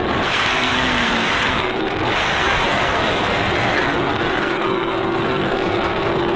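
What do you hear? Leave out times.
Electric motor and propeller of an FPV fixed-wing model plane, heard loud through the onboard microphone over rushing air: a buzzing whine whose pitch wanders up and down as the throttle changes.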